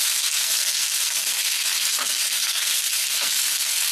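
Sausage sizzling and popping in a hot frying pan: a steady, even frying hiss.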